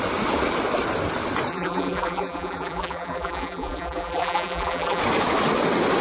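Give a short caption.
Sea waves surging and breaking against rocks.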